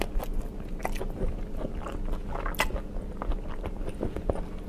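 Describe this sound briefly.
Close-miked eating of shell-on prawns: biting, crunching and chewing, with many small crackling clicks and a few louder crunches.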